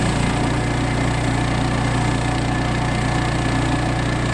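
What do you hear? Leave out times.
Small gasoline engine of a Woodland Mills HM122 portable band sawmill being started.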